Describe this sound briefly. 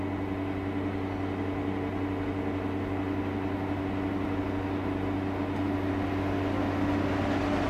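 Wahoo Kickr Headwind smart fan running up through its speed settings: the rush of air grows steadily louder and a motor whine rises in pitch in small steps.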